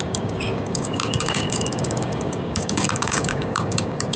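Keystrokes on a computer keyboard: irregular clicking typing, with a quicker run of keys in the second half.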